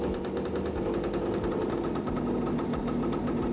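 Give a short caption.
1972 Yamaha LT2/DT100's single-cylinder two-stroke engine running, just brought back to life and smoking heavily.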